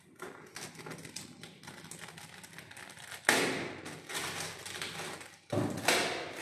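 Unwrapping a packed gift box of sweets: small clicks and taps of hands on the box and its wrapping, then two louder rustles of the packaging, one about three and a half seconds in and one near the end.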